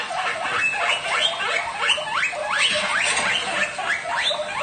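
Guinea pigs squeaking: a rapid, continuous run of short, rising squeaks, about four a second, made while they are eating.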